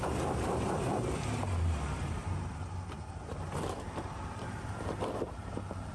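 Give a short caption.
Nissan Patrol 4x4's engine pulling under load as it crawls up a loose rocky slope, tyres slipping and grinding on gravel.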